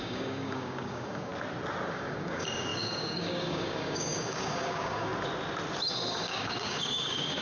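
A table tennis rally: the ball clicks sharply off bats and table, with a quick run of hits about five and a half to six and a half seconds in, and sports shoes squeak on the hall floor. Voices murmur in the background.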